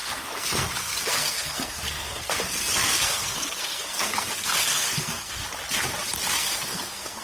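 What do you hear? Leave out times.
Water scooped and thrown by hand against a tractor's wheels and body: a run of irregular splashes and splatters in shallow water.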